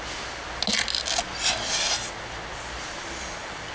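A crisp bite into a firm, sour green fruit, one sharp crunch, followed by a few seconds of crunchy chewing close to the microphone.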